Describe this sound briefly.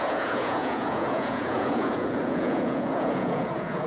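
Avro Vulcan's four Rolls-Royce Olympus turbojets at full takeoff power, a continuous loud jet roar through the takeoff roll and climb-out.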